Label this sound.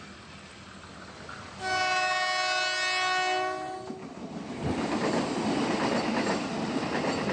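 train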